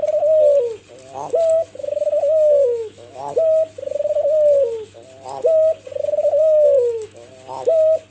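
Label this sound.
dove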